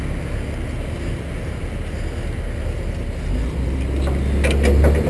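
Low, steady outdoor rumble that grows louder in the last couple of seconds. A few sharp knocks near the end come from the camera being handled and moved on the trailer deck.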